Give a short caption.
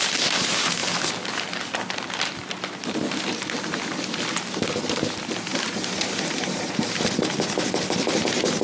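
Dense crackling, scratchy noise made of many small clicks.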